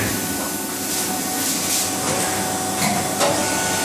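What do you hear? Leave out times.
Factory machinery noise from a robot-loaded Leifeld metal spinning machine cell: several short hissing bursts over a constant mechanical din.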